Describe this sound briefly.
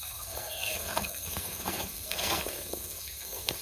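Water sloshing and trickling, with scattered small splashes and knocks.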